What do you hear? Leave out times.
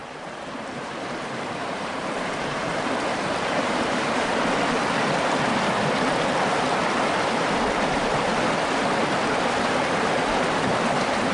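Shallow mountain creek running over rounded stones.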